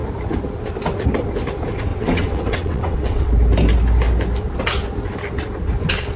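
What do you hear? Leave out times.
A person chewing raw lettuce leaves, with irregular crisp crunches, wet mouth sounds and breathing, and the leaves crackling as they are handled.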